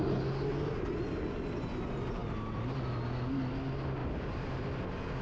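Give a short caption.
Yamaha YXZ1000R side-by-side's three-cylinder engine revving up and down as it is driven on a dirt track.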